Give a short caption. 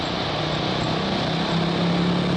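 Boeing 777 jet engines on landing approach.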